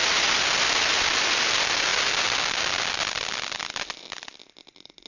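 Firework ground fountain spraying sparks with a loud, steady hiss that fades out about three and a half to four and a half seconds in, ending in a few scattered crackles as it burns out.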